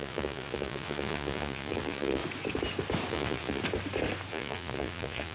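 Horse hooves clopping irregularly on the ground, a run of short uneven knocks, over the steady hum of an old film soundtrack.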